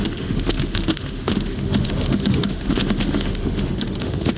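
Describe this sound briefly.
Mountain bike ridden over a loose, rocky trail: tyres crunching on stones and the bike rattling, with frequent sharp knocks. Wind rumbles on the microphone throughout.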